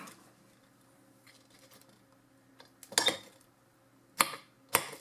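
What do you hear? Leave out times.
Metal fork clinking and scraping against a plate as fries are scooped up: a string of short, separate clinks.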